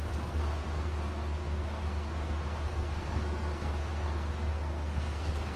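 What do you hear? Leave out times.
Bus engine running under load while the bus drives along the road, heard from inside the passenger saloon.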